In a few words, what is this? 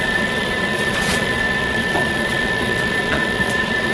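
MIG welder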